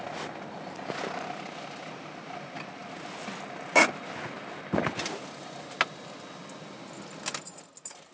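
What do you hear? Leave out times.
A car running as it rolls up a gravel driveway and stops.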